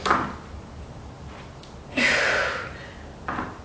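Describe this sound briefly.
A woman's hard breathing under exertion during a dumbbell exercise.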